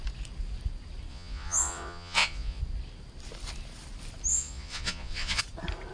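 Long-handled bypass loppers cutting branches of a Siamese rosewood sapling: one sharp snap about two seconds in, then several quicker clicks and snaps near the end, with leaves rustling.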